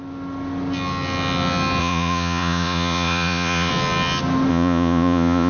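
Woodworking jointer running, its cutterhead coming up to speed and then planing a rough-sawn board fed across it, with a dense cutting hiss for about three and a half seconds.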